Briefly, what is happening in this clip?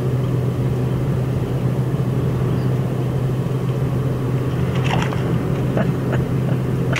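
A vehicle engine running steadily as a low hum.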